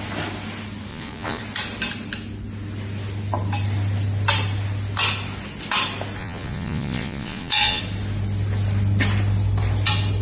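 Footsteps tapping on a hard floor: light, irregular clicks about once a second, the loudest near the end, over a low steady hum.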